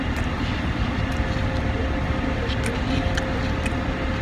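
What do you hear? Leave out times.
Steady low rumble of a car sitting with its engine idling, heard from inside the cabin.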